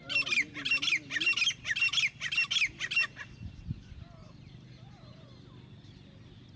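Grey francolin calling: a run of about six loud, harsh, ringing notes repeated evenly over about three seconds, then stopping.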